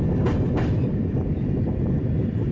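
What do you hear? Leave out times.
PKP Intercity passenger coaches rolling past: a steady low rumble with clickety-clack.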